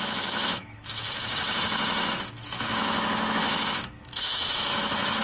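A tool held against spinning catalpa wood on a wood lathe, scraping in four bursts of about a second or more each, with short breaks between them, over the lathe's faint hum. It is scoring grooves in the wood for a guitar-string wire burner to bite into.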